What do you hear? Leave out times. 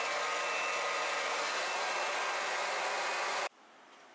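Electric oil transfer pump running steadily with a motor whine, pumping heating oil from barrels into a new oil tank.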